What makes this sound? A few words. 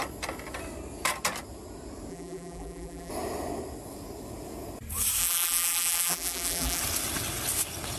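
sizzling pan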